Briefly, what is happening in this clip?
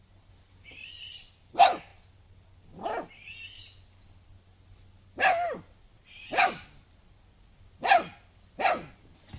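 Entlebucher Mountain Dog puppy barking.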